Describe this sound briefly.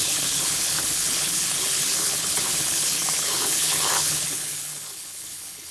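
Chopped onions frying in hot coconut oil in a kadai, with a metal spoon clicking and scraping first.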